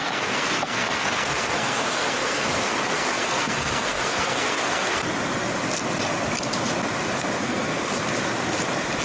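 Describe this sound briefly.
A stream rushing steadily over rocks.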